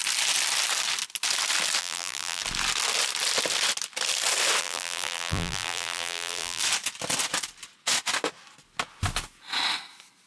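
Plastic wrapping bag rustling and crinkling as it is pulled off a wooden subwoofer cabinet, with a dull thump about five and a half seconds in. After that, only a few short scattered rustles.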